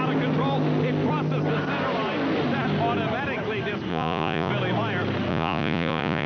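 Nitromethane-burning funny car engines running hard down a drag strip, their pitch falling about halfway through as the cars come off the throttle at the end of the run.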